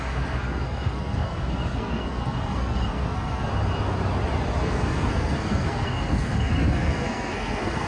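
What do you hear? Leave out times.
City street traffic alongside the pavement: a steady low engine rumble of heavy vehicles such as buses and trucks, with passing traffic.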